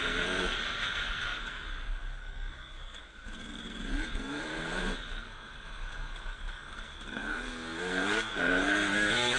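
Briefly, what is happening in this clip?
KTM 250 enduro dirt bike engine ridden hard on a trail: it revs up again and again as the rider accelerates and shifts, and drops back between bursts into the corners.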